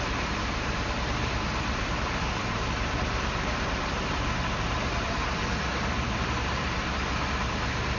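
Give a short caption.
Heavy truck's diesel engine running at a steady, unchanging speed with a deep drone, the kind of constant-speed running that drives a crane hoist as it lifts an overturned car.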